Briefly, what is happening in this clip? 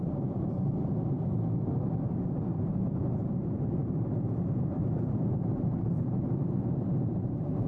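Airliner cabin noise in flight: steady engine and airflow noise, even throughout, with a faint steady hum.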